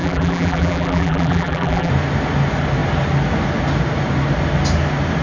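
Steady low hum and hiss of a kitchen while a spoon stirs macaroni in a saucepan on a lit gas burner, with one light clink about four and a half seconds in.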